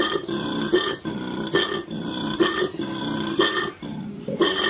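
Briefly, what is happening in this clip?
Koala bellowing: a long run of rapid, deep pulses.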